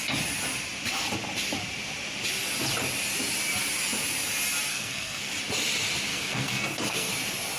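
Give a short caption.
Semi-automatic kitchen towel bundle packing machine running.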